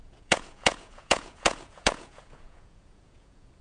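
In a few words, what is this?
pistol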